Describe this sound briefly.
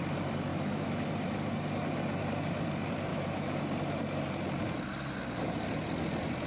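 Diesel tractor engines running.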